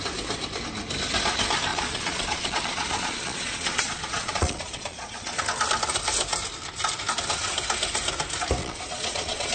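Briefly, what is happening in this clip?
Coin deposit machine running, a rapid, steady mechanical rattling of coins being sorted and counted as they are fed in.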